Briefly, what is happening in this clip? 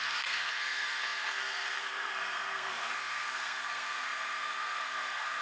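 Car engine idling at a standstill, heard from inside the car and sped up sixfold, so the idle is a steady high-pitched hum with a light hiss.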